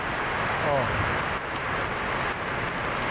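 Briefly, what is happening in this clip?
Heavy rain pouring down: a steady, even hiss of the downpour.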